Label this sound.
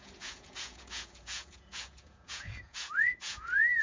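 spray bottle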